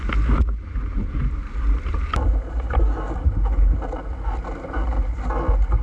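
Wind buffeting the microphone and water rushing and splashing along the hulls of a small plywood proa sailing at speed. A sharp knock stands out about two seconds in.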